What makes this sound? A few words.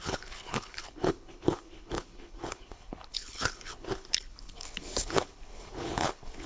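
chewing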